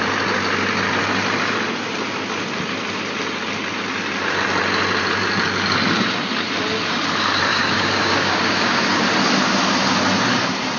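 Scania V8 truck engine idling steadily.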